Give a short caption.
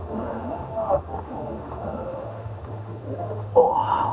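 Indistinct voices and grunts of people crawling through a cramped dark tunnel, with a few short knocks and a steady low hum beneath.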